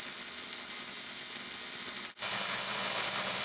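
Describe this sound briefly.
MIG welding on steel frame tubing: a steady crackling hiss from the wire-feed welder.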